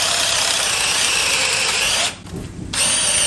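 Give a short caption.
DeWalt DCD709 20V Atomic brushless drill in drill mode, boring through pine boards with a wood-boring bit. There are four runs of high motor whine mixed with the chewing of wood.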